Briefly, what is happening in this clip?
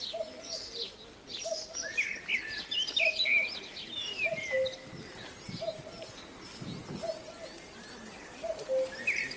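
Birdsong: small songbirds chirping and trilling in high, quick phrases.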